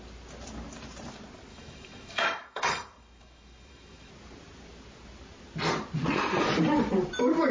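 Two sharp clinks of a small hard object, about half a second apart, the first the loudest sound here; voices come in about five and a half seconds in.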